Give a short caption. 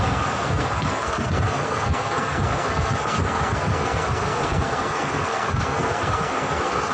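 Steady mechanical hum and low rumble of room noise, with a few faint taps and scrapes of chalk on a blackboard as words are written.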